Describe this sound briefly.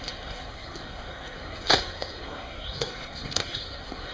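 Footsteps on dry grass and twigs: a few sharp snaps and clicks over a faint, quiet background.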